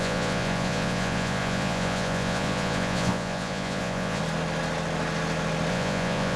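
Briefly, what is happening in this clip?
Compact tractor engine idling steadily.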